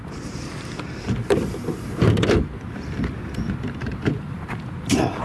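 Hood latch and release of a Mercedes-Benz CL500 being worked one-handed: a few sharp clicks and clunks, the strongest about two seconds in, over a steady low hum.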